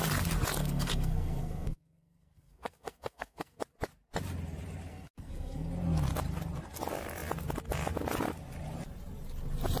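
A car's engine running as its tyre rolls over and crushes objects on asphalt, with crunching and cracking. In the middle, after a brief near-silent gap, a quick run of about eight sharp clicks.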